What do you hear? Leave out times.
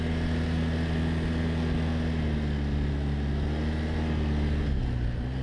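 Quad bike (ATV) engine running steadily while riding.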